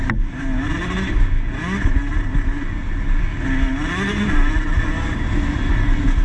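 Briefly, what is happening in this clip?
KTM SX 150 two-stroke single-cylinder motocross bike engine racing, its pitch climbing and dropping again and again as the throttle is opened and shut, with brief lifts off the throttle.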